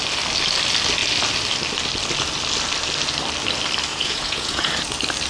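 Breadcrumb-coated meat and potato tikka skewers deep-frying in a pan of hot oil: a steady, fairly quiet sizzle with small crackles scattered through.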